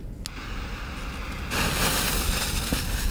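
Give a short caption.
A firework's fuse burning after it is lit.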